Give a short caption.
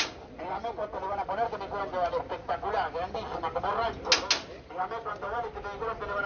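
A man's voice talking fast and without pause: a livestock auctioneer calling bids in Spanish.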